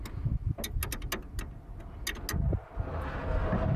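Ratchet wrench clicking on a car battery terminal nut, in short, irregular runs of clicks, most of them in the first half and a couple more after two seconds.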